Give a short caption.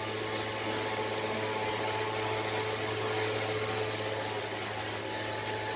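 Steady drone of a running motor: a constant low hum with several steady tones above it.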